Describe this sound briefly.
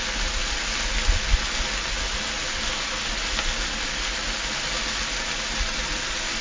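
Leafy greens sizzling and steaming in a metal kadai, a steady hiss.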